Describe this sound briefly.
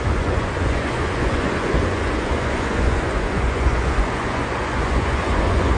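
Small waves washing onto the shore, with wind gusting against the microphone.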